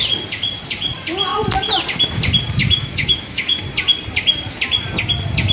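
A small bird chirping over and over at an even pace, about four calls a second, each a quick downward sweep ending in a short held note, over faint outdoor background noise.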